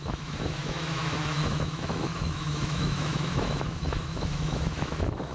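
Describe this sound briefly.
Quadcopter's electric motors and propellers buzzing steadily as heard from a camera on board, with a rush of air noise and small shifts in motor pitch as the craft manoeuvres.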